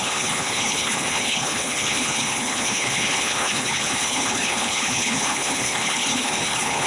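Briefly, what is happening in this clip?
Sawmill band saw running steadily without cutting while a mahogany log is set on its carriage, a dense steady machine drone with a high hiss.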